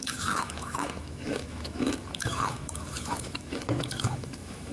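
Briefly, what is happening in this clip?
Crunching bites and chewing of a chunk of nakumatt edible clay, close to a lapel microphone.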